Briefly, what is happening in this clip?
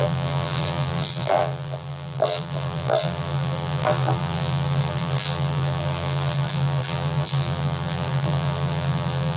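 Kitchen knife peeling a chayote: a dozen or so short, sharp scrapes and taps of the blade at irregular intervals, over a steady low hum.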